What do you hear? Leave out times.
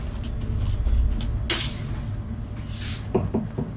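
Cake-decorating spatula and turntable handled while whipped cream is spread over a sponge cake: scattered sharp clicks and knocks, with runs of quick light tapping and scraping.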